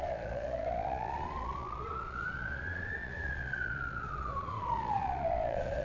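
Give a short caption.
Emergency vehicle siren in a slow wail.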